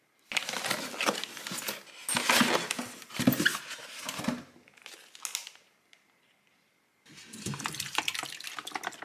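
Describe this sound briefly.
Kitchen handling noises in separate bursts.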